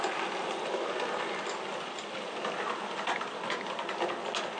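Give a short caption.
Model trains running on a model railway layout: wheels rattling and clicking over the track with a few sharper clicks.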